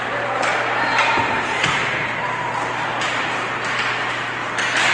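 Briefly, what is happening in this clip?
Ice hockey play in an arena.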